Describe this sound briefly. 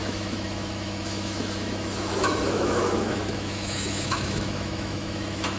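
Automated jug palletizer running: a steady machine hum.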